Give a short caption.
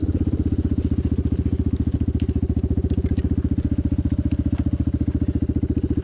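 Yamaha Raptor 700 ATV's single-cylinder four-stroke engine on a trail ride, its revs rising and falling repeatedly as the throttle is worked.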